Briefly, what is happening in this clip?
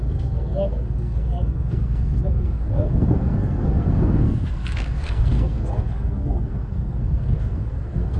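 Wind rumbling on the microphone, with indistinct voices of people nearby.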